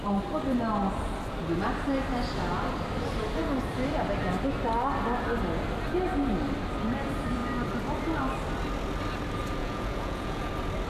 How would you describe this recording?
atmosphere at the station main hall, an announcement, cityscapes international: socail ambiences and topographic field recordings